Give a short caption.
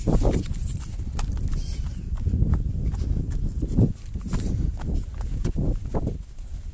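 A runner's footsteps on a grassy, muddy trail, a steady run of footfalls picked up by a body-worn camera.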